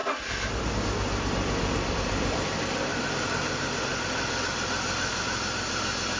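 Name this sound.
car engine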